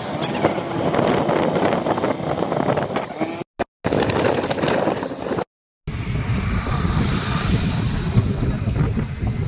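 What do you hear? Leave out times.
Riding a two-wheeler through traffic: steady wind rush and road and engine noise.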